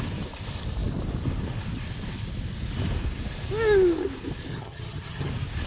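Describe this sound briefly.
Wind buffeting the microphone of a skier moving downhill, a dense steady rumble.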